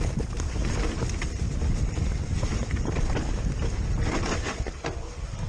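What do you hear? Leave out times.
Riding noise from a Giant Stance E+ electric mountain bike going fast down a rough dirt singletrack: wind buffeting the microphone with a steady low rumble, and frequent rattles and knocks as the bike hits bumps in the trail.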